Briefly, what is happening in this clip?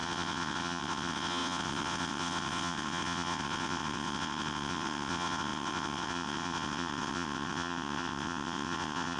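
Tractor-driven wheat thresher running steadily while threshing wheat sheaves. The threshing drum makes a dense, even mechanical din, with the Fiat 480 tractor's diesel engine running under load beneath it.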